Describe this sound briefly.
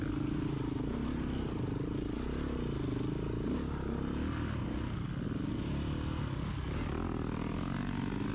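KTM EXC-F 350 enduro motorcycle's single-cylinder four-stroke engine running under load, its revs rising and falling with the throttle.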